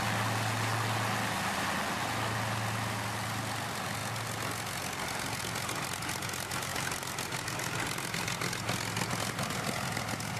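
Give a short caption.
Twin Rolls-Royce Merlin V12 engines of a de Havilland Mosquito running close by, loud and dense with a slow pulsing beat in the low hum.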